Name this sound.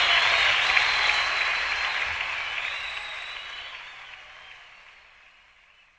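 audience applause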